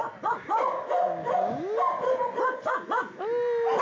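Several kennel dogs barking and yelping over one another in quick, overlapping calls of different pitches, with one long held cry near the end.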